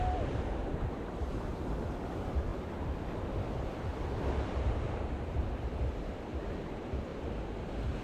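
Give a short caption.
Ocean surf breaking and washing up on a sandy beach, with strong wind buffeting the microphone as a gusty low rumble.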